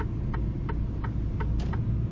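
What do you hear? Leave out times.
Mercedes-Benz truck driving, its engine drone and road rumble steady and low.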